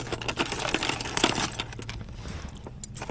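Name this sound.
fish stringer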